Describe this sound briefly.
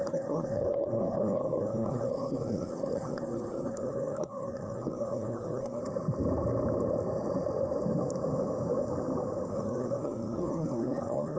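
Underwater noise picked up by a submerged camera: a steady muffled rumble and gurgling of air bubbles, with a constant hum underneath.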